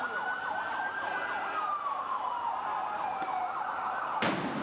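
Two emergency sirens sounding together, one in a fast warble and the other in a slow rising-and-falling wail. A single sharp, loud bang cuts across them near the end.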